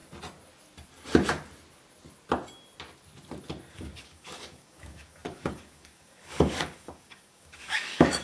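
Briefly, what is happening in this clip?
A cleaver chopping a zucchini on a wooden cutting board: a series of sharp, irregular knocks of the blade through the vegetable onto the board, with short pauses between runs of cuts.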